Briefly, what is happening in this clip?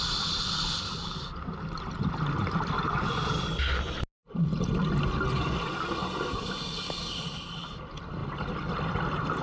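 Scuba diver breathing through a regulator underwater.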